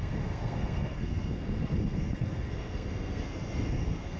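Wind buffeting the microphone of a camera moving along at riding speed: a steady, irregularly fluttering low rumble.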